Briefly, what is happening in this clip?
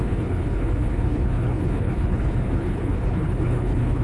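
TIG welding on a steel pipe joint: a steady low hum and hiss that runs without a break.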